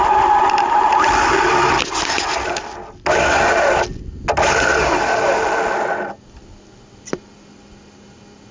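Traxxas Slash Ultimate RC truck under way: the brushless electric motor whines steadily, then surges in a few bursts with brief dropouts. It cuts off about six seconds in, leaving a faint hiss and a single click.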